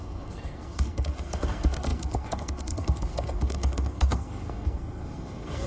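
Computer keyboard typing a search query: quick, uneven keystrokes for about four seconds, then the typing stops.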